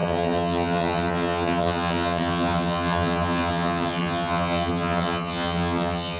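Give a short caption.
Motor-driven bamboo satay-skewer machine running, a steady hum under a noisy rasp of bamboo being cut and shaped.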